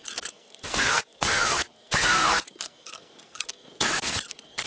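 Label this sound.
cordless drill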